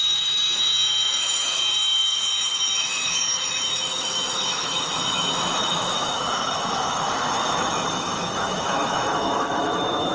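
Su-27's twin AL-31F turbofan engines at taxi power: a steady high whine of several tones over a rushing exhaust noise. The rushing grows louder in the second half as the jet turns its tail toward the listener.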